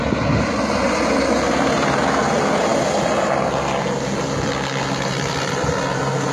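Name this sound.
helicopter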